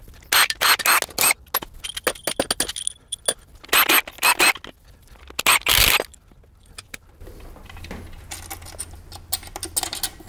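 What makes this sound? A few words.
ratchet wrench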